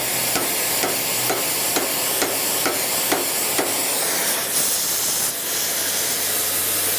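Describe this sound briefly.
Gas torch flame hissing steadily as it heats a small steel piece for bending.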